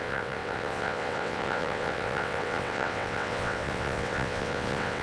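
O-scale model trains running on the layout's track: a steady rolling rumble and clatter of wheels and motors.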